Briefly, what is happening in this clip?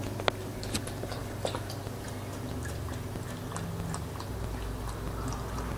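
Pomeranian puppy lapping water from a stainless steel bowl.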